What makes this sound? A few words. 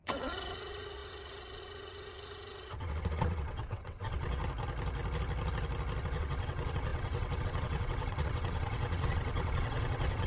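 outboard motor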